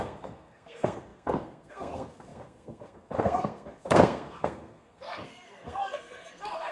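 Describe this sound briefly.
Thuds and slams of wrestlers' bodies hitting the ring mat, irregular and scattered.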